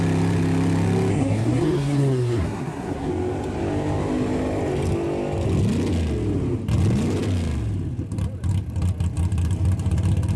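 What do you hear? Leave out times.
Drag-race car engine running loudly at idle, revved in short throttle blips several times so the pitch rises and falls.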